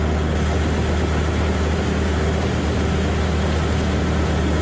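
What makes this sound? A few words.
bulldozer engine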